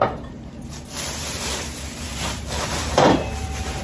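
Plastic shopping bags and bubble wrap rustling as wrapped decorations are unpacked, with a couple of light knocks at the start and one sharp knock of a hard object about three seconds in.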